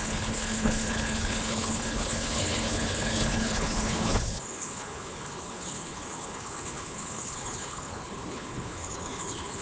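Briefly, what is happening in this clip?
Steady hum of the MG Astor's panoramic sunroof motor closing on a voice command, over road noise inside the moving car.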